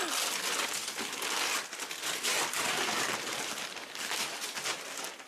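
Christmas wrapping paper being ripped and crumpled by hand, a run of rustling tears and crinkles.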